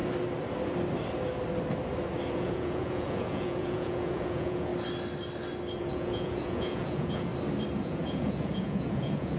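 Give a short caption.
Diesel railcar running along the line, heard from inside the cabin: a steady engine hum mixed with wheel-on-rail noise.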